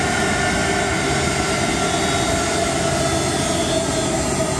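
Jet engines of a Boeing C-32 (military Boeing 757) taxiing close past: a steady rushing engine noise with a high whine whose pitch sags slightly.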